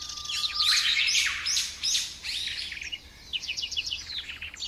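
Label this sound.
songbird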